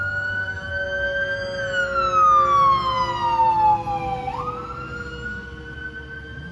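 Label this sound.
ambulance siren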